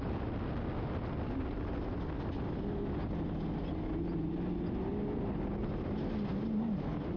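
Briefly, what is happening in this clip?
Off-road race car's engine, heard from the bonnet, revving hard as the car drives over dirt tracks; its pitch climbs and drops again and again as it accelerates and backs off, over a constant low rumble from the running gear and wind.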